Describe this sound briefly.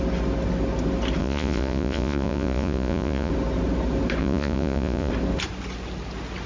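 Food-prep handling noises: tomato and carrot slices being moved around on a wooden cutting board.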